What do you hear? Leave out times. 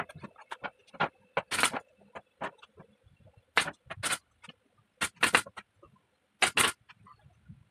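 Pneumatic nail gun firing nails through wooden battens into plywood: sharp single and paired shots at irregular intervals.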